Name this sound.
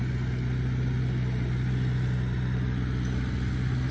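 diesel engine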